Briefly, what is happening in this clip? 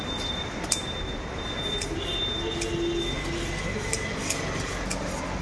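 A long knife cutting and scraping a large pomfret on a wooden chopping block, with short scraping clicks over a steady background rumble.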